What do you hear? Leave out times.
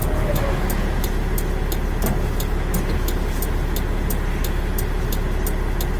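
Semi-truck diesel engine idling with a steady low hum under a rapid, even ticking like a flasher relay with the hazard lights on while parked on the shoulder.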